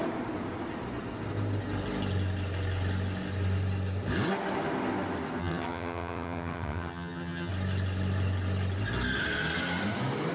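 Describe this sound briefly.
Sports car engine revving and accelerating.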